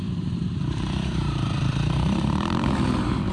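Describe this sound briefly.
Motocross dirt bike engines revving hard and easing off over and over as the bikes ride the dirt track, the pitch climbing and dropping with each burst of throttle.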